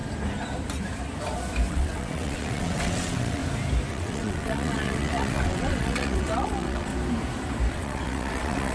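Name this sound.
vehicle engine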